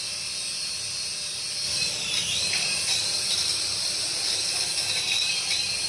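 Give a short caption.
Small toy coaxial RC helicopter's electric rotor motors whining as it flies, the high pitch dipping briefly and climbing back several times, with occasional sharp clicks.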